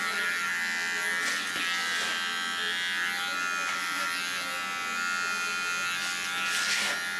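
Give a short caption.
Small electric hair clipper buzzing steadily as it trims the contour line around the ear and nape of a very short haircut.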